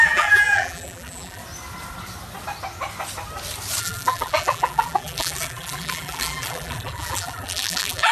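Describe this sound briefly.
Game roosters crowing in turn.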